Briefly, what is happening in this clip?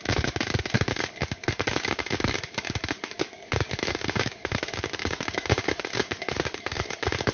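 Tin-can-shaped ground fountain firework (flowerpot) burning.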